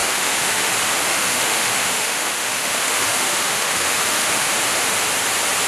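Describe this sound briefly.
Waterfall crashing into a rocky plunge pool: a steady, even roar of falling water.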